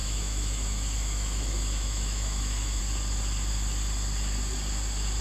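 Steady outdoor ambience: insects chirring in several high, steady tones over a constant low rumble.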